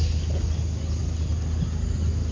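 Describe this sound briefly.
Outdoor ambience: a steady low rumble.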